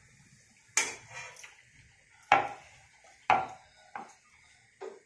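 Five or so sharp knocks and clatters of kitchen utensils against hard surfaces, about a second apart and irregular, each with a short ring after it.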